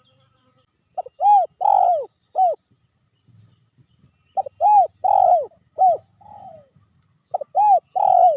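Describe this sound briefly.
Spotted dove (tekukur) cooing.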